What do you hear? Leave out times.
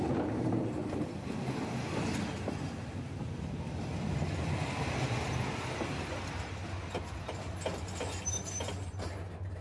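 Railway wagon wheels rolling along the rail right at the lens, over a steady low drone.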